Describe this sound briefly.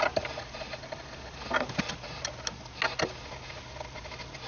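Small hand screwdriver working the screws out of a resin printer vat's FEP-sheet frame: scattered light clicks and ticks of the tool on the screw heads and of screws being handled.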